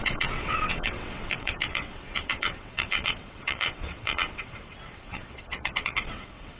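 Quick, irregular light taps, some in rapid clusters, as an oil seal is driven into the timing side of an old Royal Enfield Bullet's aluminium crankcase with a rod, starting with a sharper knock.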